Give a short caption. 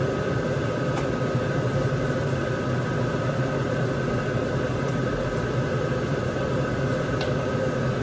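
Steady machine hum with an even rushing noise, as of a small fan motor running, with a few faint clicks.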